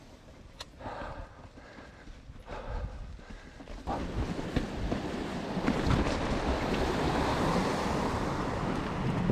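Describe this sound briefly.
Chromag Rootdown steel hardtail mountain bike descending a rough trail: tyres rolling over dirt and roots, with the frame and drivetrain rattling and many quick knocks from bumps.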